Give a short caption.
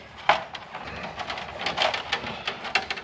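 Steel fish tape being handled and pulled from its plastic reel while pulling cable: irregular clicks and rattles.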